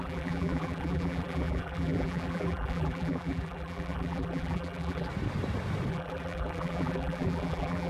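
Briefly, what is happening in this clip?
Vehicle cruising along a highway at speed: steady engine and road noise, with wind gusting irregularly on the microphone.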